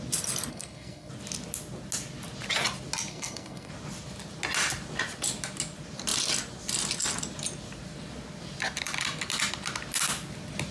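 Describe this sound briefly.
Plastic Lego bricks clicking and clattering as pieces are picked from a loose pile, set down and pressed onto a base plate: irregular sharp clicks, some in quick clusters.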